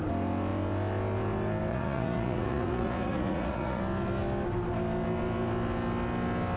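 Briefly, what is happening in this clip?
Porsche 911 RSR's flat-six race engine at full throttle, its pitch climbing in each gear and dropping sharply at several quick upshifts.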